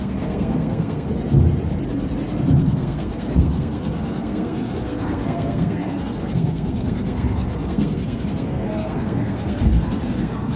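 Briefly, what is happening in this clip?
Green coloured pencil scratching faintly on paper as a leaf is shaded in.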